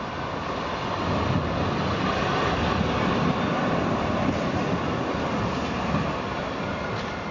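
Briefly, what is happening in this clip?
Grenoble's Alstom TFS low-floor tram running past on its rails.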